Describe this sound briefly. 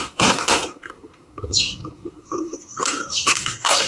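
Plastic cassette tape cases clicking and clattering as they are picked up and shuffled on a table: a scatter of faint, short clicks.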